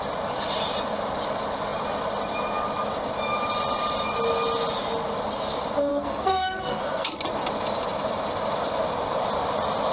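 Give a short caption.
Diesel locomotive engines running.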